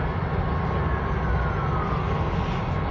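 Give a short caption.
Steady low rumble of road traffic and running engines, with a faint distant siren slowly wailing up and down.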